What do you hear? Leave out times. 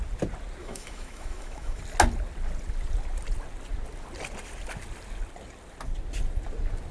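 Wind blowing across the microphone aboard a small open boat at sea, with a few sharp knocks from handling in the boat.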